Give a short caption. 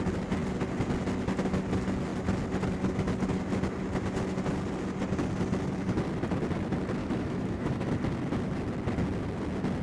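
Engine and propeller of an open ultralight aircraft droning steadily in flight, with heavy wind buffeting the microphone.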